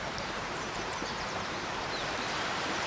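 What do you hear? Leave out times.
Breaded chicken patty deep-frying in a pan of hot oil over an open wood fire: a steady, dense sizzle with scattered small pops.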